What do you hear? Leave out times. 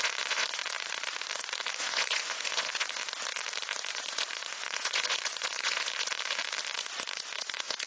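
Consumer firework fountain and spinners hissing steadily as they spin out sparks.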